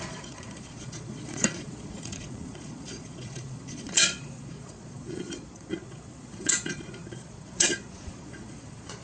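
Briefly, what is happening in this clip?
Pliers clinking against a steel wheel rim while pulling a valve stem out of it.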